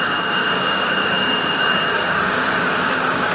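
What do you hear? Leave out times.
Vacuum feeder (vacuum conveyor) running, its pneumatic vacuum pump drawing powder up a suction hose with a steady loud rushing and a thin high whistle.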